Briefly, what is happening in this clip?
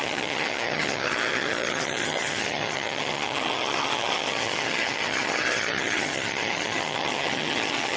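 Gas torch flame hissing steadily as it heats a rusty cast-iron gearbox housing; it starts and stops abruptly. Afterwards come scattered sharp metal clicks and knocks as hand tools work a gear and shaft inside the housing.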